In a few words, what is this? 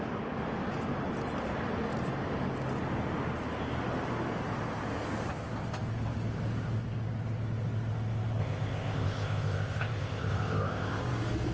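car traffic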